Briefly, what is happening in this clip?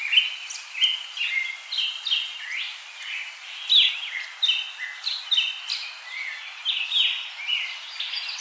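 Birds chirping and trilling, high-pitched.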